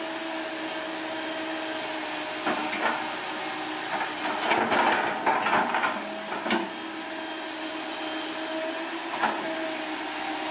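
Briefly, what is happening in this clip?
Komatsu PC160LC crawler excavator's diesel engine and hydraulics running with a steady hum and a thin high whine. Over it come irregular thuds and scrapes as the bucket drags and drops loose soil into a pipe trench.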